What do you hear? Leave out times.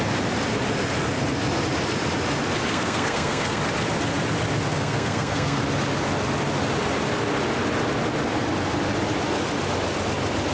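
A Delaware-Lackawanna freight train's Alco diesel locomotives run loud as they pass close by, their engines a steady low drone.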